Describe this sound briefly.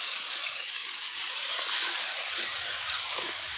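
Food frying in hot oil.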